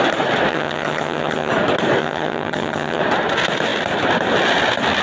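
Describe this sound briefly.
Fireworks going off along the street.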